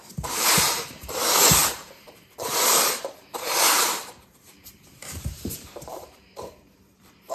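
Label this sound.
paper cups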